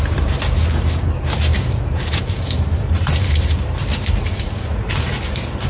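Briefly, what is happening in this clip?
Hands kneading and squeezing salted bitter melon slices in a plastic colander: irregular soft crunching and rustling, over a steady low hum.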